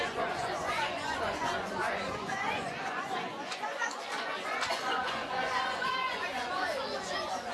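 Several people chatting at once close to the microphone, overlapping voices with no single speaker standing out.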